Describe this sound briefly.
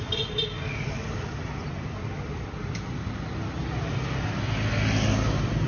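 Street traffic: a steady low engine rumble.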